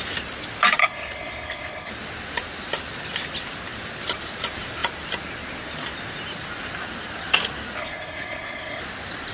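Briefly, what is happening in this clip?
Irregular sharp clicks and knocks, scattered singly and in small clusters, over a steady high chirring of insects.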